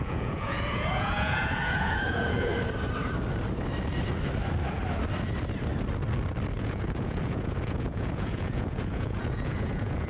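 Expedition Everest roller coaster train running along its track, with a steady rush of wind on the microphone and a low rumble. About half a second in, riders scream for a couple of seconds, with fainter yells near the end.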